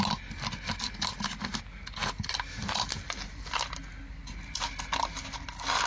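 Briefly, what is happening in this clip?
Plastic candy packaging being handled and torn open, crinkling and crackling in irregular bursts with a few sharper snaps.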